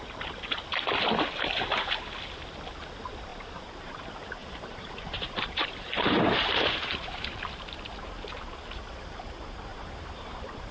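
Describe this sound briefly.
White-tailed deer wading in the shallows at a pond's edge.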